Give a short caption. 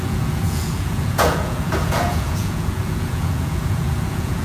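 Steady low rumble of a commercial wok station.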